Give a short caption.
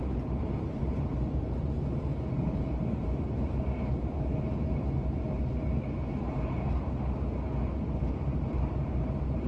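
An ETS electric train running at speed, heard from inside the carriage: a steady low rumble with a faint, even hum above it.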